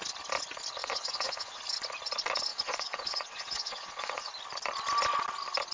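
A screwdriver and wire ends clicking and scraping on the screw terminals of a three-phase motor's terminal block as the leads are fastened. Scattered light taps, one sharper click about two seconds in, and a quick run of clicks at the very end.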